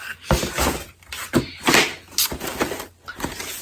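Cardboard shoeboxes being handled: a sneaker set into its box and the box moved about, giving a series of knocks and thumps, the loudest about one and a half seconds in.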